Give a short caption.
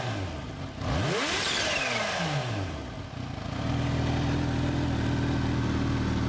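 Kawasaki Ninja H2's supercharged 998 cc inline-four idling.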